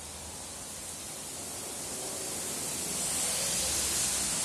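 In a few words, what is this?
rain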